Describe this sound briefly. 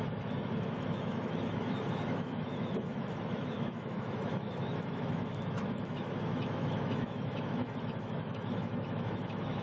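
Steady drone of a semi-truck's diesel engine and tyre noise heard from inside the cab while cruising at highway speed.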